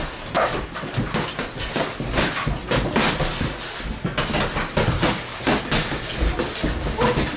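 Boxers sparring in a ring: a quick, irregular run of gloved punches and footwork thuds, with sharp breaths or short cries among them.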